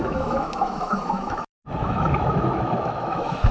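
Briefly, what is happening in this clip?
Muffled underwater sound picked up by a camera in a waterproof housing.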